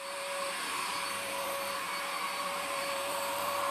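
Cordless stick vacuum cleaner running steadily over carpet, a rush of air with its motor whine held at one pitch.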